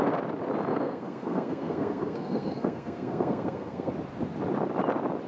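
Wind buffeting the microphone outdoors, an uneven, gusting rush with no steady tone.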